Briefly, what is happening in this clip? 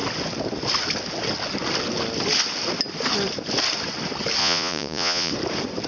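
Water rushing and splashing along a small boat's hull as it moves through choppy sea, with wind buffeting the microphone. The sound is a steady, dense wash with recurring slaps of water.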